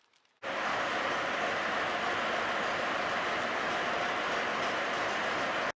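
Loud, steady rush of machinery noise and woodchips pouring as a front loader's bucket tips woodchips into a stoker boiler's fuel hopper, starting suddenly under half a second in.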